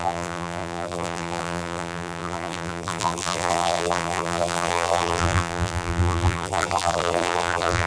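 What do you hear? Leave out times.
River water flowing around a wader's legs.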